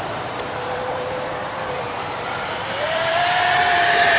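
Electric ducted fan of an FMS Futura V2 80mm EDF jet model whining in flight. About three seconds in, the whine rises in pitch and gets louder.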